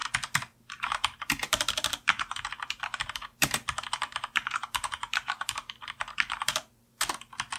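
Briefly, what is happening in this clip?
Fast typing on a Corsair mechanical gaming keyboard with Cherry MX switches: a dense clatter of key strokes with a few brief pauses.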